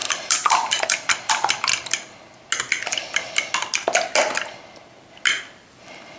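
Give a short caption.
Metal fork beating eggs in a bowl.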